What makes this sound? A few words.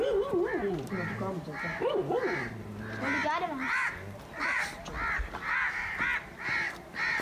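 crow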